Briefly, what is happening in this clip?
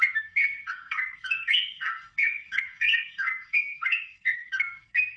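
Yellow-vented bulbul (trucukan) singing lustily: a continuous run of rapid, bubbly chirping phrases.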